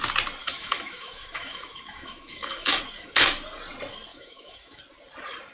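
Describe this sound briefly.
Computer keyboard and mouse clicks.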